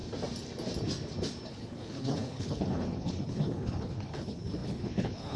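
Passenger train running, heard from inside a coach with the window open: a steady rumble of the wheels with sharp clacks as they pass over rail joints.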